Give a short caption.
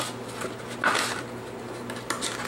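Cardstock being folded and pressed into shape by hand: scattered light taps and crackles of the stiff paper.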